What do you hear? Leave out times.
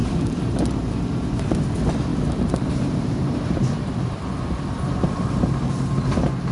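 City bus running, heard from inside the cabin: a steady low engine hum with road noise, its pitch holding and shifting as it drives.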